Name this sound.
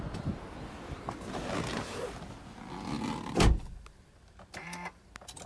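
car door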